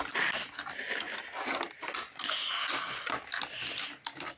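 Hot Wheels blister pack being worked open by hand: plastic and cardboard crackling and scraping in irregular bursts, with sharp clicks and knocks from handling.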